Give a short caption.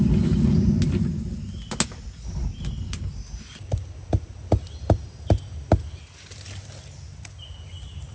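Hand-turned pulley-driven fan blower whirring steadily, blowing air into a smoking clay furnace.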